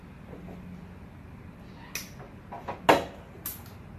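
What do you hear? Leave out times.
Light clicks and knocks from handling a plastic spool of trimmer line as line is pulled off it, over a steady low hum.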